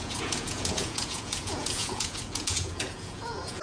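Rapid, irregular clicking and tapping, followed near the end by a short, bending animal call.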